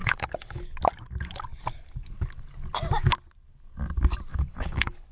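Sea water splashing and sloshing against a waterproof action camera held at the surface: irregular slaps of water over a low rumble, going briefly quieter about three and a half seconds in.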